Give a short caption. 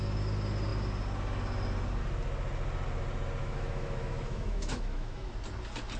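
Valmet tractor's diesel engine running, heard from inside the cab, its revs rising and falling several times.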